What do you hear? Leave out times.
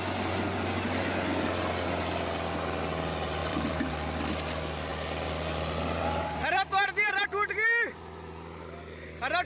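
Sonalika 750 tractor's diesel engine running steadily under heavy load, dragging a disc harrow through wet mud. Men's voices call out a few times over it.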